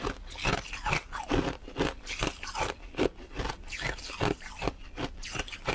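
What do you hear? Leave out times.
Frozen milk ice cubes being bitten and chewed: continuous crunching made of many sharp cracks close together.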